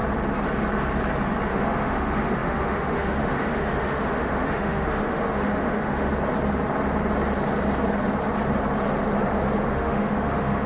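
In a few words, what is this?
helicopter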